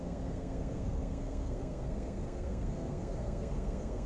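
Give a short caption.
Holden VT Commodore's Ecotec V6 heard from inside the cabin under hard acceleration.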